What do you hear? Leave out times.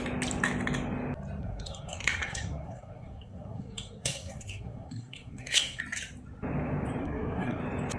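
Kitchen prep handling sounds.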